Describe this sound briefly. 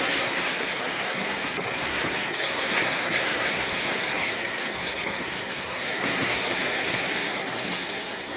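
Steady wash of wind and sea, with a few faint clicks as a rod and spinning reel are handled and cast.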